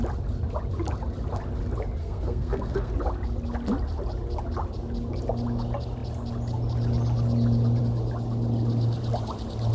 Elisabethweg, Berlin, Germany - Fast flowing river Panke, gloops, three planes and a water sprinkler
The sound of the wealthy back gardens of Pankow.
20 April 2019, 12:18